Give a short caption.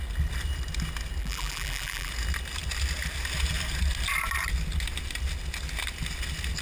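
A scale RC crawler, an Axial SCX10 Jeep Wrangler JK, driving over dry leaf litter and into shallow water, with crunching and splashing.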